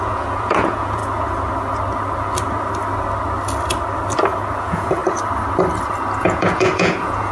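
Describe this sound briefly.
Light clicks and taps of small CNC-cut wooden pieces being handled and brushed through sawdust on the machine bed.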